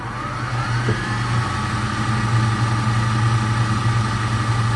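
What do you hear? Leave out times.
A small electric motor whirring.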